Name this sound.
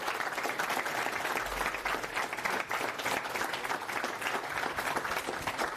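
applause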